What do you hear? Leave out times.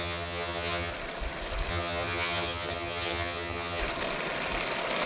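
Outdoor water ambience: wind and lapping water.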